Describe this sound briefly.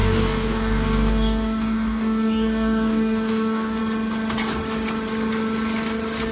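Hydraulic scrap-metal baler running, its hydraulic pump and motor giving a steady hum while the ram pushes a compressed bale of aluminium scrap out of the discharge door.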